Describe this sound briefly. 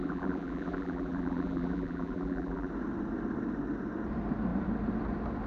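Bass boat's outboard engine running steadily at low speed.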